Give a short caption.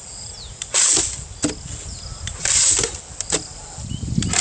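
Homemade PVC-pipe bottle rocket launcher firing again and again: isopropyl alcohol vapour lit inside the pipe goes off in a sharp pop that shoots out a plastic bottle.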